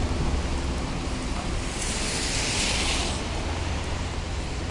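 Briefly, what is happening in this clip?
Wet city street ambience: steady traffic rumble and hiss from vehicles on rain-soaked pavement.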